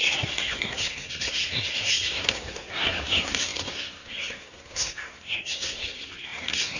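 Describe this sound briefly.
A flock of budgerigars chattering in many short, high chirps, with wings flapping as birds flutter on and off a perch.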